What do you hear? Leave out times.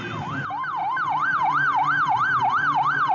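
Police vehicle siren in a fast yelp.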